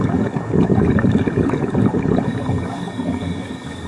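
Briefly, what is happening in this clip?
Scuba diver's breathing through a regulator, heard underwater.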